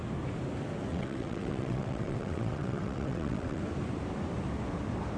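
Mountain stream water rushing steadily, a loud unbroken noise of fast-flowing water.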